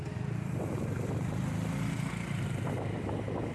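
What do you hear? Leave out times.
Motorcycle engine running steadily on the road, a continuous low rumble.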